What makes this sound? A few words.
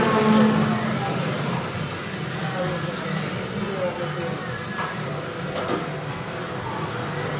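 RC car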